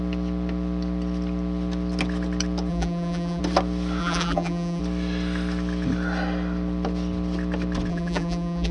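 Steady electrical mains hum, several tones stacked on one another, with a few faint light clicks and soft handling noises as a small styrene model building is set down and moved by hand.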